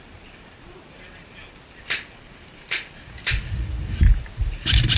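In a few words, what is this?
airsoft gun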